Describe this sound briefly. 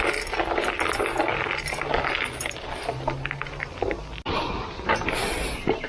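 Mountain bike riding over a gravel and dirt trail: tyres crunching on loose stones and the bike rattling and clinking over the bumps.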